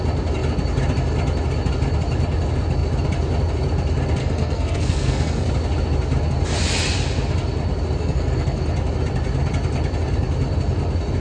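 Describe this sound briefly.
BNSF 7876 diesel-electric locomotive idling: a steady, even low engine rumble.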